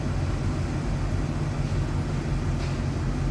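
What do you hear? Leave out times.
Ship's engines and machinery giving a steady low drone heard inside a cabin.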